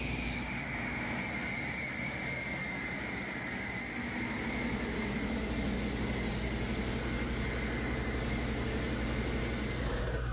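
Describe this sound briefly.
2012 Cummins ISX15 inline-six turbo diesel running on a test stand, with a high turbocharger whine over its low rumble.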